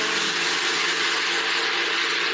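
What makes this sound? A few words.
blender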